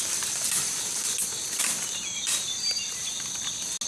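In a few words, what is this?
machete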